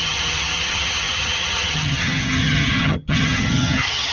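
Angle grinder cutting a notch into a motorhome's window-frame flange: a steady grinding hiss over the motor's whine, its pitch wavering under load. It cuts out for a split second a little past three seconds in, then grinds on.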